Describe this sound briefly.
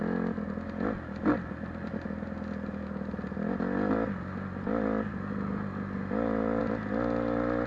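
Dirt bike engine heard close up from the bike being ridden.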